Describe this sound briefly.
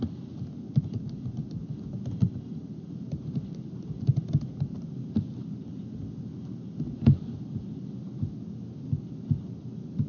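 Typing on a computer keyboard and clicking a mouse, heard as irregular soft knocks over a steady low hum.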